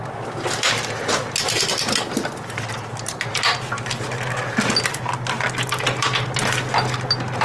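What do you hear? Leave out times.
Ratchet clicking in short runs and single clicks as it is swung back and forth, turning cylinder head bolts through their final 120-degree angle-torque stage.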